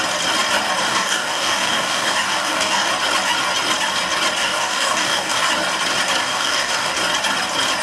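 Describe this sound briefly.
Spinning bike's flywheel and drivetrain whirring steadily under fast pedalling during a hard interval.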